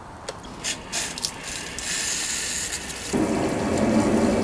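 A few sharp clicks, then a garden hose spray gun hissing water onto a potted Japanese larch bonsai and its soil, the spray growing louder from about halfway through.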